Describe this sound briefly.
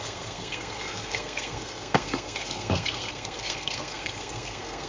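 Kitchen tap running into a sink while dishes are washed by hand, with cups and dishes clinking now and then.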